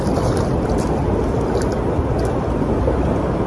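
Steady rush of shallow river water running over stones close by.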